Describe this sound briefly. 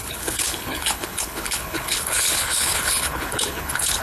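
Close-miked eating of braised pork trotter: chewing, sucking and wet mouth smacks, made of many short sharp clicks, with chopsticks clicking against the bowl.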